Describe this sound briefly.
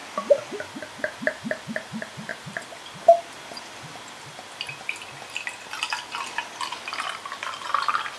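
Beer poured from a bottle into a glass.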